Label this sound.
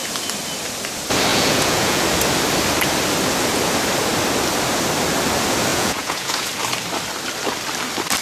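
ambience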